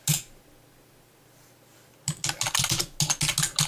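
A single sharp click, then after about two seconds of near silence a fast run of computer keyboard typing.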